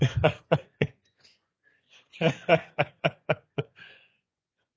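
A person's voice in short bursts: a quick run in the first second, then after a pause a second run of about six evenly spaced bursts.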